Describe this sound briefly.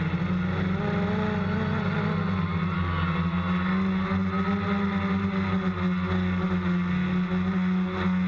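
Steady drone of a small radio-controlled aircraft's motor and propeller, heard from the camera it carries, its pitch wavering slightly now and then.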